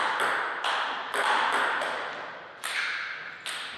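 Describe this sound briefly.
Table tennis rallies: the ball clicks sharply off rackets and table in quick alternation, first in a short exchange.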